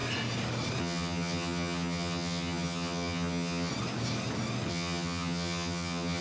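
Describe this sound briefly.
Treadmill running at walking pace, its motor and belt making a steady hum under the walker's footfalls.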